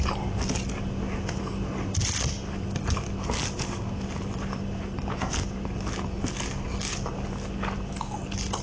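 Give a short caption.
Close-up mouth sounds of a person chewing and biting into a nasi kandar meal of rice and fried chicken. Quiet chewing is broken by scattered crunches at irregular intervals.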